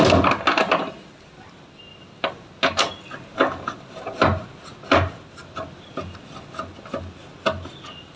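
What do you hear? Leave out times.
Hand tools working on the plastic control-panel housing of an Electrolux washing machine while the door switch is taken out: irregular clicks, knocks and scrapes of pliers and a screwdriver against plastic and wiring.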